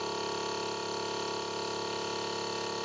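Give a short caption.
12-volt DC reciprocating piston air compressor running continuously with a steady hum, filling its tank as the pressure climbs.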